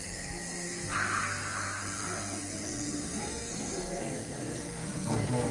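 Electric tattoo machine buzzing steadily as its needle works into skin, cutting in abruptly just after the start.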